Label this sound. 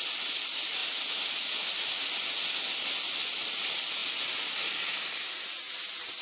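steam locomotive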